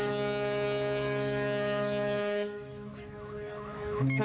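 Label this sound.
ship horn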